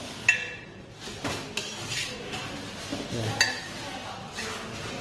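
Metal cake palette knife clinking against metal: two sharp, ringing clinks about three seconds apart, with fainter taps between, as cream is smoothed on a cake turntable.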